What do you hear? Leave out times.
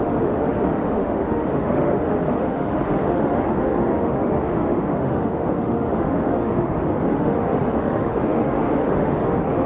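Steady rush of airflow over the microphone during hang glider flight, an even noise with no tones or breaks.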